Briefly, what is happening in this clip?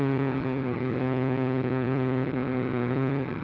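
Toyota Tacoma pickup doing a burnout: its engine is held at high revs while the rear tyres spin on the pad.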